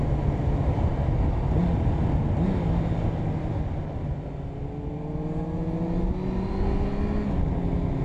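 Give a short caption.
Suzuki Bandit 600's inline-four engine running at road speed under wind and road noise.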